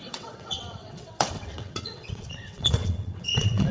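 A badminton rally: several sharp cracks of rackets striking the shuttlecock, the loudest about one and a half seconds in, with shoe squeaks and footfalls on the wooden court floor.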